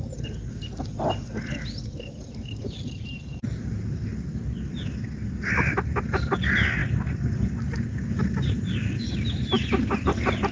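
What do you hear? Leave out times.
Birds calling.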